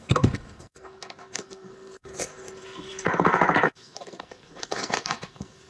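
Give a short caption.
Kitchen restocking handling sounds: a run of small knocks, clicks and clinks as bottles, boxes and lids are set into clear plastic bins and a glass jar.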